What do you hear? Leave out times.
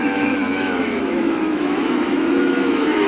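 Lightning sprint cars racing, their high-revving motorcycle engines running hard together, the engine note rising and falling as they drive through the turns.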